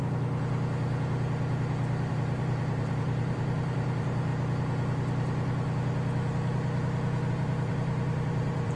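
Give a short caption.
Engine running steadily at a constant speed: a low, even drone that holds the same pitch and loudness throughout.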